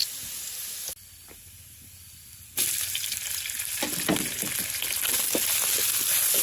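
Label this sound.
cooking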